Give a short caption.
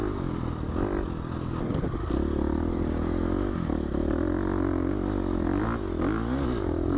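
A 2017 KTM 350 EXC-F dirt bike's single-cylinder four-stroke engine, revving up and down again and again under the throttle while being ridden. Occasional clatter and knocks sound through it.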